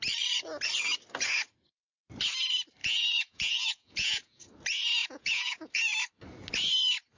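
FoxPro 'Vermin Pest Control' rat distress call, a recorded rodent squeaking in distress as used to call in foxes: a rapid series of short, high-pitched squeals, about two to three a second, with a brief pause about one and a half seconds in.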